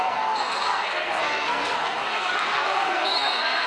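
A basketball bouncing during play on a gym floor, under a steady din of crowd and player voices.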